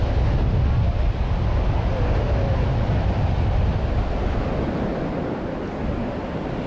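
Sea surf washing on a beach, with wind buffeting the microphone in a low rumble that eases about four and a half seconds in.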